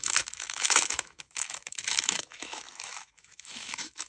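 A thin clear plastic packet crinkling in the hands as it is pulled open and handled, in a run of irregular crackles that ease off near the end.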